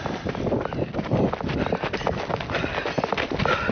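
Running footsteps on a dirt trail: quick, even strides of about three a second, starting about a second in.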